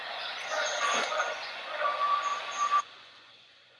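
Street traffic noise from a video playing through a phone's small speaker, thin and without bass, with a few short high tones in it; it cuts off suddenly about three seconds in.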